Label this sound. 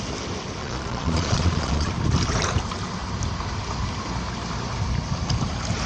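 waves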